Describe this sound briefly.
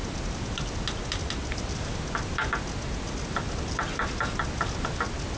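Scattered light clicks and taps of a small screwdriver and tiny screws against a hard drive bracket and the desk, in irregular clusters.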